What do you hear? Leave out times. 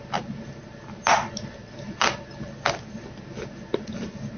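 Teeth biting into and crunching a lump of Snezhok chalk: a series of sharp, dry cracks, about seven in all.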